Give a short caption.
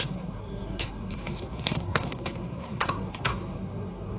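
Plastic candy wrappers and small candy boxes being handled and crinkled by hand.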